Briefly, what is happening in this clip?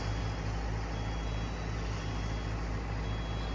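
Hyundai Robex 80-7 crawler excavator's diesel engine running steadily as the machine crawls down off a truck bed onto the ground.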